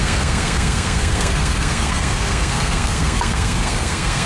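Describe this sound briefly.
Steady rushing noise of wind on the microphone and street traffic, picked up from a car with its window open. The low rumble is heavy and uneven.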